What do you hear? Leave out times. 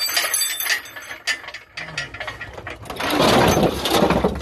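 Irregular metal clanking, rattling and clicking as a homemade portable crane and its load of scrap metal are worked by hand.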